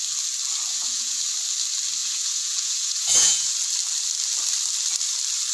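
Onion and tomato masala sizzling steadily in oil in a nonstick kadai, with one short louder noise a little over three seconds in.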